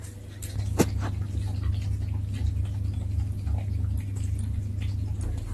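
British Shorthair kittens and an adult cat lapping milk from a shallow dish: a rapid, uneven run of small wet tongue clicks, with one sharper click about half a second in.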